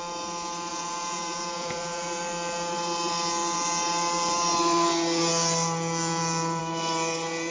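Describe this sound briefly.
Radio-controlled model airboat's small engine and air propeller running at a steady high speed, a continuous buzzing drone.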